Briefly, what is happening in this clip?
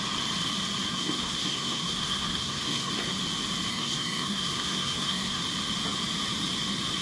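Large band saw with big spoked wheels running and sawing lengthwise through a log, a steady high whine over a hissing rush of blade and wood.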